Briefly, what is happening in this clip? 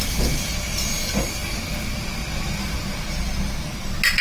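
Steady low rumble of background noise.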